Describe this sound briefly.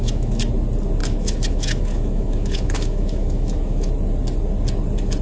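Pages of a paperback cookbook being flipped one after another, a quick irregular run of light ticks and flicks over a steady low hum.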